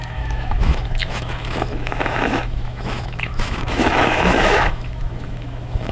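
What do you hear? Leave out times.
Close-miked eating sounds of instant noodles taken up with chopsticks: wet mouth clicks and chewing.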